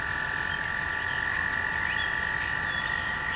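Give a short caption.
A steady, high-pitched chorus of trilling frogs, with small birds chirping in short bursts over it.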